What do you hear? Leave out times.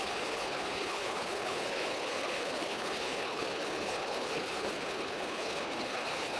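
Woodland Mills HM130 portable bandsaw mill running under load, its gas engine and band blade sawing through a shagbark hickory log in one steady, loud drone.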